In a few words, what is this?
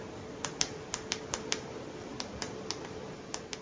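smartphone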